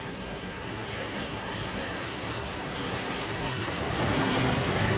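Steady rushing noise of heavy rain and floodwater on a swollen river, growing louder and stepping up sharply about four seconds in.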